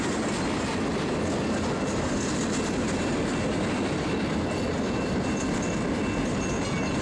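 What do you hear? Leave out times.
Freight cars of a mixed manifest train (autoracks, coil cars, covered hoppers) rolling past close by: a steady rumble of steel wheels on rail with clickety-clack, and a faint steady high whine above it.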